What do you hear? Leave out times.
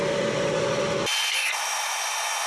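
Laser engraving machine running with its fans: a steady mechanical hum with a low drone.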